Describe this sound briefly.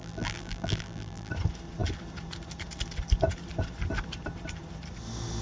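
Silicone tongs and a spatula tossing a dressed tofu-noodle and lettuce salad in a glass bowl: irregular light clicks and taps against the glass as the greens are turned over.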